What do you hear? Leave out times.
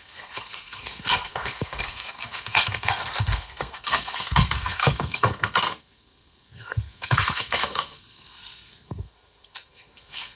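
A cat batting and rolling a cardboard toilet roll tube on a wooden floor: irregular clicks, taps and scrapes of the tube and of claws and paws on the boards, coming in bursts.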